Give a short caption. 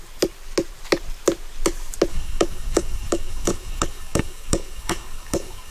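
A coin being hammered edge-on into the wood of a tree.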